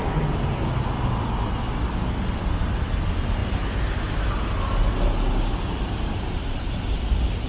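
Steady road traffic, cars and trucks passing on a busy city street, heard as a continuous rumble with no single loud event.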